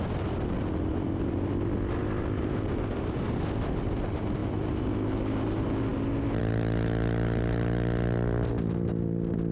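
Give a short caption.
Motorcycle engine running at road speed with wind noise over it, its pitch climbing and falling several times as the bike speeds up and eases off.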